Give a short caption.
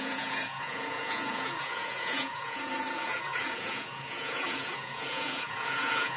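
Steel turning chisel cutting into a spinning wooden workpiece on an electric wood lathe.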